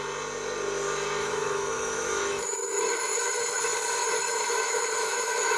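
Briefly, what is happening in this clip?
A restored Soviet Tomsk 460 W bench grinder running with a steady motor hum, while steel tools are pressed against its grinding wheels several times, each pass adding a high grinding hiss that stops when the tool is lifted away.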